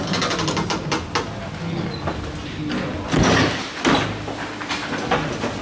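A glass-panelled door being opened and passed through. Clicks and rattles of the handle and latch come first, then a loud bang about three seconds in and a smaller thud just after.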